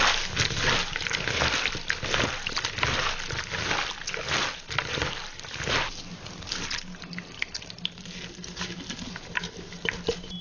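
Wet, squelching rustle of shredded cabbage, carrot and cucumber being tossed and squeezed by hand in vinegar brine, in disposable plastic gloves, with many small crackles; it is louder over the first half and eases off. Near the end, a few light clicks as the slaw is pressed into a glass mason jar.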